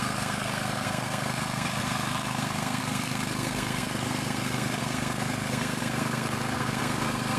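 Small portable generator's engine running loudly and steadily at constant speed, heard close up.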